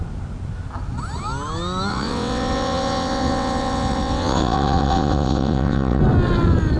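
Finwing Penguin RC plane's 1280KV electric motor and 9x6 propeller spooling up for a takeoff from the ground: a whine rising in pitch about a second in, holding steady, then stepping higher about four seconds in as the throttle goes up, easing slightly near the end.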